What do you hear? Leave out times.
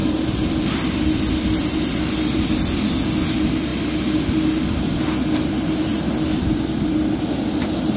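Airbrush compressor motor starting up.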